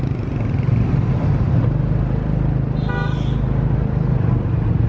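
Motorbike engine running steadily with road and wind noise while riding through city traffic. A vehicle horn toots once, briefly, about three seconds in.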